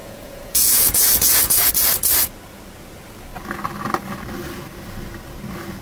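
Loud hissing spray or air blast in six or seven quick bursts over about two seconds, starting about half a second in. Then faint scratching of a pencil tracing along a plastic stencil on paper.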